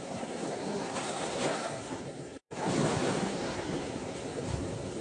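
Sea surf washing and breaking over rocks along the shore, a steady rushing wash with no single standout event; it drops out completely for an instant a little before halfway through.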